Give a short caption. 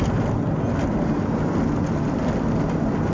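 Steady engine and road noise of a moving vehicle, heard from inside the cabin.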